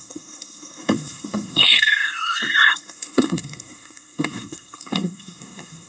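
Soft knocks and rustles as a woolly monkey handles and eats a peeled banana. About one and a half seconds in comes one high, wavering squeal lasting about a second, the loudest sound here.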